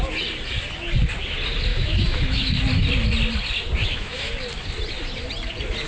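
Small birds chirping busily and overlapping, with faint distant voices and a few low thumps.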